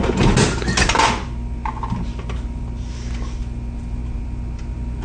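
Metal parts of a Hornady Lock-N-Load progressive reloading press clinking and rattling as it is handled, in a quick cluster of sharp clinks over the first second and a half. After that only a low steady hum and a few faint ticks remain.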